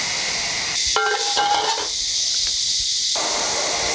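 Metal ladle clinking and scraping against the wok and plate as the sauced tofu is scooped out, with a few short ringing clinks about a second in, over a steady hiss.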